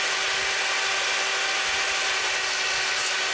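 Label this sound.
table saw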